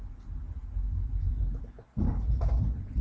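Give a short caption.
A racket of a child's scooter rolling across the floor: a low wheel rumble.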